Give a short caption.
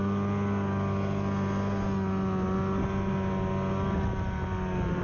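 Snowmobile engine running hard under throttle while riding through snow. The engine note holds steady for stretches and drops and climbs back several times as the throttle is eased and reapplied.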